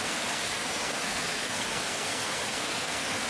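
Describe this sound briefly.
Small waterfall on a rocky stream, water rushing steadily over the rocks.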